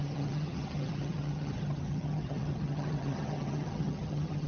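Steady rush of wind over a glider's cockpit canopy in flight, heard from inside the cockpit, with no engine tone.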